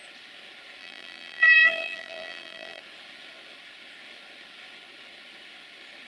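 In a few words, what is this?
train horn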